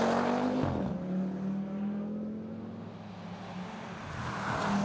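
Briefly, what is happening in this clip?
Audi TT RS rally car's turbocharged five-cylinder engine at full throttle in several separate passes.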